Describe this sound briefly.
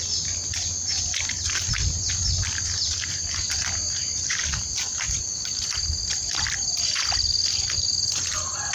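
Insects buzzing in a steady high-pitched drone, with many short, sharp chirps or clicks scattered over it.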